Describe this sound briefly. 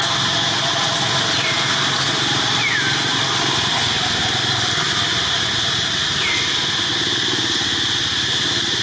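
Forest ambience.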